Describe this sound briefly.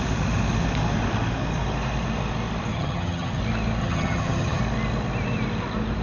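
A steady, low, distant engine rumble.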